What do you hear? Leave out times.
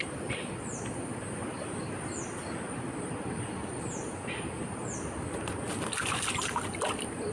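Streamside outdoor ambience: a steady high insect drone and a bird repeating short falling calls.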